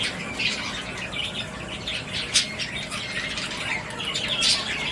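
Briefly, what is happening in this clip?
Captive budgerigars and cockatiels chattering and chirping together in an aviary, a dense stream of short calls and warbles broken by sharper squawks, busier in spells.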